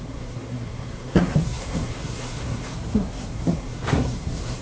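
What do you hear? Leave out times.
Steady low hum with about seven short, sharp clicks at irregular intervals.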